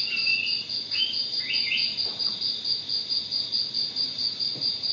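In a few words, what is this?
cricket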